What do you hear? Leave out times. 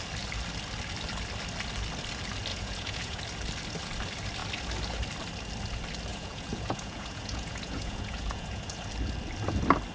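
Water running from a garden hose and splashing over a plucked chicken carcass on a plastic table as it is rinsed, a steady trickling pour.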